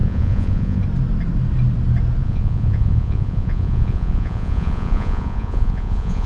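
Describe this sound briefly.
City street traffic: a steady low rumble of car and truck engines.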